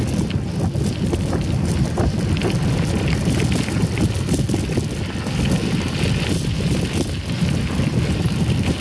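Wind buffeting the microphone and the rumble of a moving mountain bike's tyres on the trail, with frequent small rattles and clicks from the bike.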